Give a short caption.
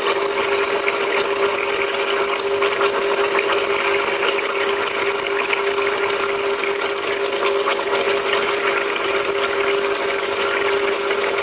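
Vibratory pump of a Bezzera Unica espresso machine running steadily with a buzzing rattle. It is pumping water at brewing pressure through the group fitted with a flow control device during an espresso shot.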